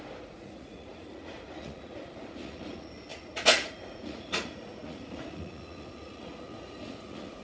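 Steady low hum of a stopped train's onboard equipment heard from inside the car. A sharp knock about three and a half seconds in is the loudest sound, followed by a lighter one a second later.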